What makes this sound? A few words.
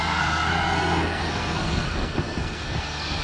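bulldozer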